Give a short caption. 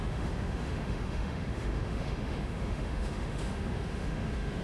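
Steel-wheeled coal hopper cars of a freight train rolling past in a steady, heavy rumble, with irregular clicks of the wheels over the rail joints.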